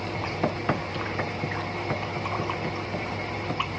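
Clear coat mixed with hardener and thinner being stirred with a stick in a plastic cup: a soft liquid swishing with light irregular ticks of the stick against the cup, over a steady low hum.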